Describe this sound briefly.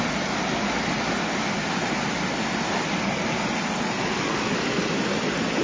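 Water pouring over a low concrete weir into a shallow channel.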